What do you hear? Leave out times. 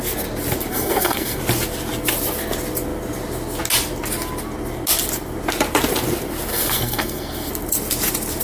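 Handling noise from a doll being worked free of its cardboard box and paper packing: scattered clicks and taps with short bursts of paper rustling and crinkling, a few sharper clicks standing out.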